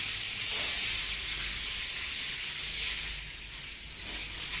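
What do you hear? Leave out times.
A plastic trowel rubbing over fresh micro-grain decorative plaster (Feidal Lava) on a wall.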